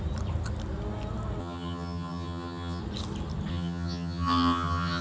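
A person chewing food, with small mouth clicks, and a short vocal sound falling in pitch near the end.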